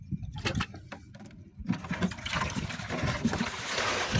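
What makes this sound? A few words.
pouring water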